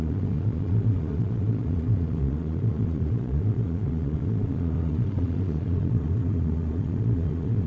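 Steady low drone of an aircraft in flight, heard from inside the cabin: engine and airflow noise with no change in pitch or level.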